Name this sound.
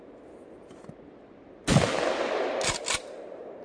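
shotgun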